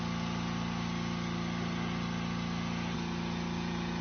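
Pressure washer engine running steadily at a constant pitch while the house siding is being sprayed.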